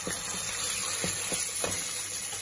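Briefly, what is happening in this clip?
Ginger-garlic paste sizzling in hot oil and ghee with whole spices in an aluminium pressure cooker.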